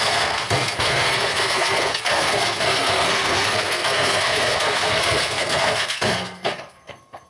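LG front-loading washing machine running with a brick and rocks loose in its drum: a loud, continuous rattling and banging of stone against the steel drum that cuts off about six seconds in, leaving a few separate knocks.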